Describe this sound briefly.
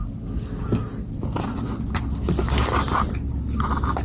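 Kittens chewing and biting raw liver.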